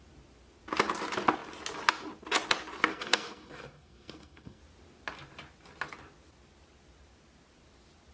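Thin vacuum-formed plastic packaging crinkling and clicking as it is handled and lifted: a dense run of crackles and snaps for about three seconds, then a few more clicks a couple of seconds later.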